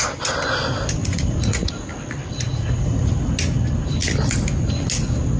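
Balisong (butterfly knife) being flipped: its metal handles and blade clack together in sharp, irregular clicks, scattered a few at a time.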